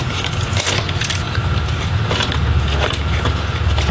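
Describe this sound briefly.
Plastic bottom case of a laptop being pried off the palm rest by hand: many irregular clicks and small pops as the snap clips let go, with plastic scraping and rubbing, over a steady low hum.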